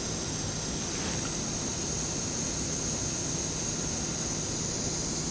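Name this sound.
background noise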